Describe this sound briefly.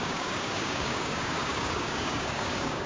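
Water rushing over rocks into a rock pool at a gorge cascade, a steady, even rush.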